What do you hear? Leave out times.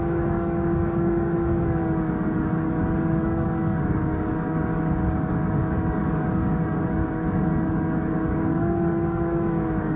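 AtomRC Dolphin FPV plane's brushless electric motor and propeller whining steadily in flight. Its pitch steps up and down slightly a few times as the throttle changes, over a rush of wind on the onboard camera.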